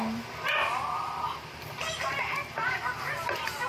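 A dog whining and yipping in short, high, wavering calls, with a sharp clink of a spoon on a dish near the end.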